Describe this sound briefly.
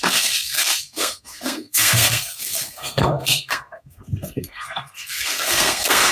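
Plastic wrapping film crinkling and rustling as it is handled, in irregular bursts with a few short gaps.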